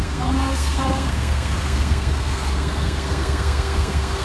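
Motorboat engine running steadily under way, mixed with wind on the microphone and water noise; a voice speaks briefly about half a second in.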